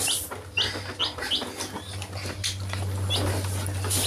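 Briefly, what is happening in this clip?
Young chicks peeping.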